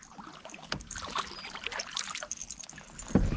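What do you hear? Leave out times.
Hooked largemouth bass splashing at the surface beside a fishing kayak as it is reeled in and swung up to the boat.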